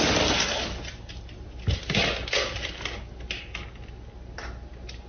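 Plastic packaging crinkling as it is handled and opened, fading after about a second into a few faint scattered clicks and rustles.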